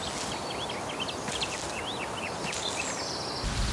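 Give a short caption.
Birds chirping in short calls over an outdoor ambience, opened by a brief, rapid pulsing buzz.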